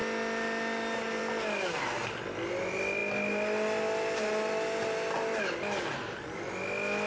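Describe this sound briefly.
Preethi Zodiac mixer grinder running with its juicer jar, a steady motor whine that drops in pitch and picks back up a couple of times as it slows under the load of fruit and vegetables being juiced.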